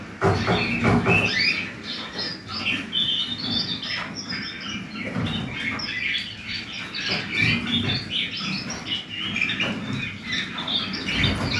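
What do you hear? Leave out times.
Portuguese Harlequin canaries chirping at the nest: a busy stream of short, high chirps, with a few dull low thumps.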